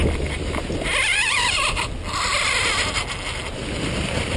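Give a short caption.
Wind rushing on a helmet-mounted microphone fades out as the paraglider touches down.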